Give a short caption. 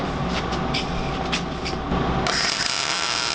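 Wire-feed welder's arc crackling and hissing as a tab is welded onto a steel tube frame.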